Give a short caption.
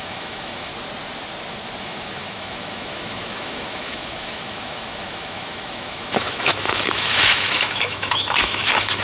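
Steady high insect buzz.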